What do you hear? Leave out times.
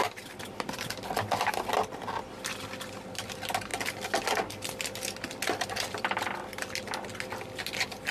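Skincare bottles and jars being handled and set into a small plastic beauty fridge and its door rack: scattered clinks, taps and knocks.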